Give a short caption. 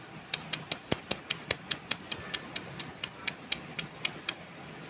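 Budgerigars pecking at a concrete floor, their beaks tapping in sharp little clicks.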